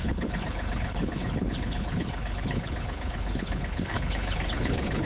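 Compact tractor engine running steadily while the tractor drags a rear scraper blade.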